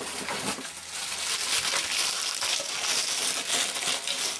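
Packaging rustling and crinkling, with dense small scrapes and clicks, as the heater's parts are pulled out of their cardboard box.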